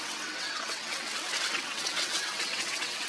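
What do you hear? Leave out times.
Dry leaves crackling and rustling under a macaque's feet as it walks, against a steady outdoor hiss.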